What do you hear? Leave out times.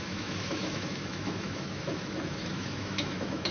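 Chicken and carrot strips sizzling in a wok with a little water, stirred with a metal wok spatula: a steady hiss.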